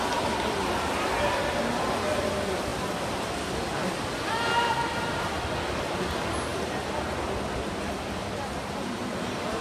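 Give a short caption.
Swim-meet crowd cheering and shouting in an echoing indoor pool hall over a steady rushing din.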